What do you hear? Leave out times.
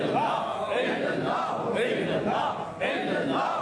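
A group of male voices chanting zikr in unison, repeating a short phrase in a steady, driving rhythm of short strokes.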